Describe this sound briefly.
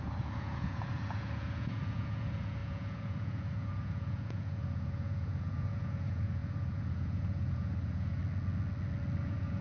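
Approaching freight train led by a Canadian National diesel locomotive, heard from a distance: a low rumble that slowly grows louder, with a faint steady hum above it.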